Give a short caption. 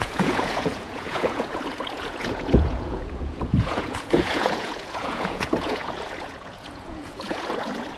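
Kayak paddling: a double-bladed paddle dipping and splashing with irregular strokes, over rushing creek water, with some wind on the microphone.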